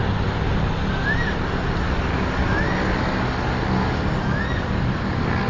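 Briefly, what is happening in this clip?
Sport motorcycle engine running as the bike laps a kart circuit, heard from trackside as a steady low drone.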